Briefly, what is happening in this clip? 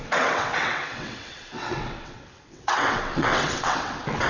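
Table tennis ball clicking off the bats and the table.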